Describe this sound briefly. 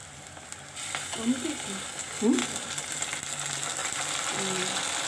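Hot oil sizzling in a frying pan as a wet ground ginger-spice paste is scraped in with a wooden spatula.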